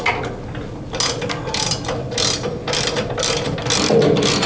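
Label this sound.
ratchet wrench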